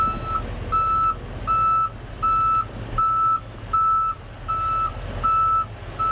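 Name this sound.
reversing alarm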